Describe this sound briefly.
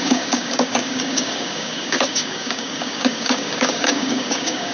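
Utility knife cutting through the small holding tabs in a sheet of 1/4-inch MDF: faint, irregular sharp clicks and snaps, some in quick little clusters, with quiet stretches between.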